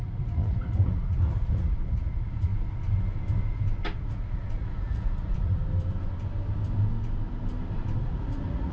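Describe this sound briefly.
CAF Urbos 100 tram running on street track: a steady rumble of the wheels on the rails with a constant electric hum.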